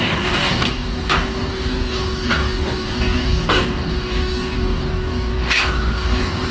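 A few sharp metal clicks and clinks, one with a short ring about five and a half seconds in, from a hand tool working a bolt on a car's rear suspension, over a steady low hum.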